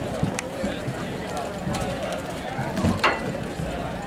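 Many people talking at once, their voices indistinct, with a single sharp knock a little after three seconds in.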